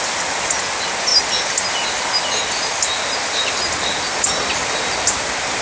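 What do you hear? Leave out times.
Outdoor nature ambience: a steady, even rushing hiss with scattered short, high bird chirps.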